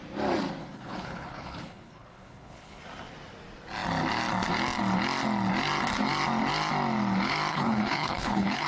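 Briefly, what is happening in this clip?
Straight-piped Mercedes-AMG GT S with modified downpipes, its twin-turbo V8 revved hard in quick repeated blips, the pitch swinging rapidly up and down.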